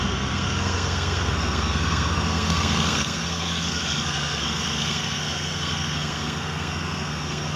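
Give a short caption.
Truck engine heard from inside the cab while driving.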